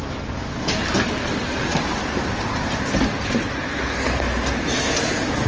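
Steady low rumble of a city bus running at the stop, with a few scattered footsteps and knocks as someone steps off onto the paving.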